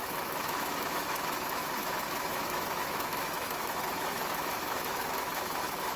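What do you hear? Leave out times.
Small electric motor of a homemade mini flour-grinding machine running with a rapid, even rattle.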